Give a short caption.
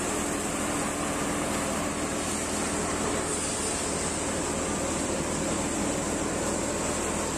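Prachi axial-flow paddy thresher, driven by a tractor, running steadily while threshing paddy: a constant loud drone of the spinning drum and tractor engine mixed with the rush of straw and grain passing through the machine.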